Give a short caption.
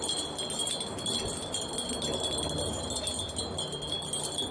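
Wind chimes ringing steadily in a breeze, loud enough to bother the speaker.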